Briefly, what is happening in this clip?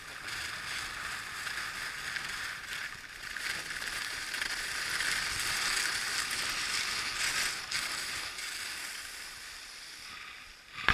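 Fischer skis sliding and carving over packed snow: a steady hiss and scrape of the skis on the piste that swells and fades with the turns.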